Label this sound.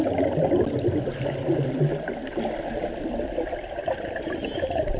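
water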